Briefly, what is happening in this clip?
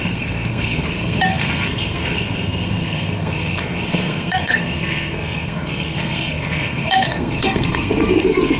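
Sharp clinks with a short ring, as a metal spoon knocks against a ceramic bowl while scooping fish amok mixture.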